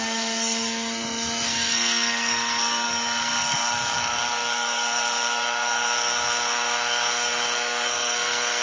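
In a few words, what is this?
RC helicopter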